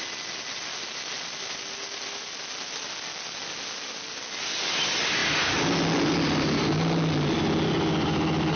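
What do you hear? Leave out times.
632 cubic-inch twin-turbo big-block Chevy engine with twin 88 mm turbochargers, running hard on an engine dyno.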